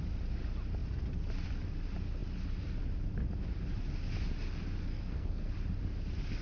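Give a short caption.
Fishing boat's engine running with a steady low hum, with wind buffeting the microphone and waves washing against the hull in recurring gusts of hiss.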